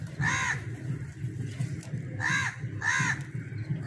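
A crow cawing three times, each caw a short call that rises and falls in pitch. A single sharp knock near the end.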